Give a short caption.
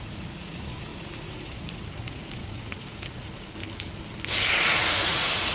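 Spice paste frying in ghee in a kadhai, a soft steady sizzle with a few small pops; the paste is fully fried and has let out its oil.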